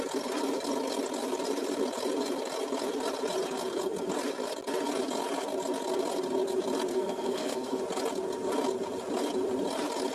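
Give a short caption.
Old bench pillar drill running steadily while its bit is fed into a metal block clamped in a drill vice.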